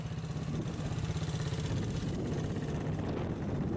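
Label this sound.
ATV engine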